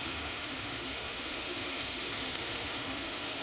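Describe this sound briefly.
Ragi unniyappam batter frying in hot coconut oil in the cavities of an unniyappam pan: a steady sizzling hiss.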